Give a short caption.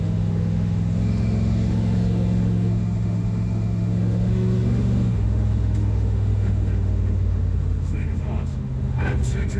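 A 1982 Ford F-150's 302 V8 pulling the truck along, heard from inside the cab. The engine note climbs slowly and drops back sharply a few times, with a dip and a rising sweep early on. Some light rattles come through over it.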